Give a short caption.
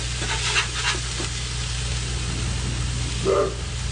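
Ground-turkey patties and diced potatoes sizzling on a Blackstone steel flat-top griddle. Metal spatulas scrape and tap on the griddle surface at intervals as the patties are flipped and the potatoes turned, over a steady low hum.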